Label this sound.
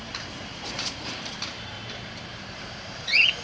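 cockatiel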